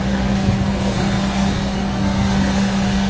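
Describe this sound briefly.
Wood lathe running with a steady motor hum while sandpaper is held against the spinning wooden pen finial, adding a soft hiss that comes and goes.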